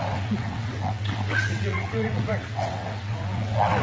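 A dog making short, scattered high calls among low voices, over a steady low hum.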